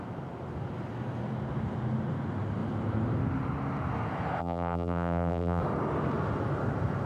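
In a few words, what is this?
traffic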